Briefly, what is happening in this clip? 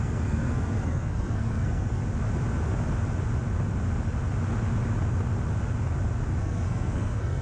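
Pipistrel Sinus motorglider's engine and propeller running steadily in flight, heard from a camera mounted on the wing, with a steady hum and a constant rush of wind noise on the microphone.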